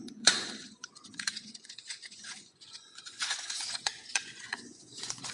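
Unboxing handling noise: a small cardboard box and a plastic pouch rustling and clicking in the hands, with one sharp snap about half a second in and denser rustling in the second half.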